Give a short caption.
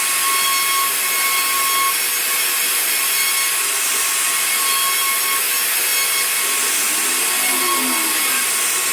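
CNC router spindle running with a steady whine as its bit carves relief into a wooden panel, over the continuous noise of the wood being cut.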